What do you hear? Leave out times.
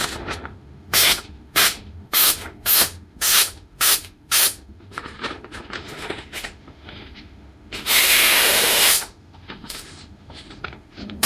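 Freshly sharpened kitchen knife slicing through a hand-held glossy magazine page in a paper-cutting sharpness test.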